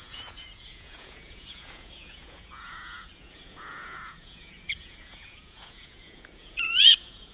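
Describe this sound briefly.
Songbirds singing and calling.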